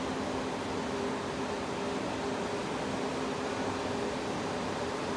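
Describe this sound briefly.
ASL-RT8 ride-on concrete floor grinder running under load as it grinds a concrete floor: a steady motor hum with two constant tones over a rough grinding hiss.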